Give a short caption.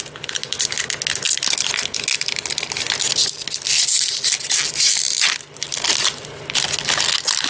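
Yu-Gi-Oh trading-card booster pack wrapper being pulled open by hand, crinkling and tearing.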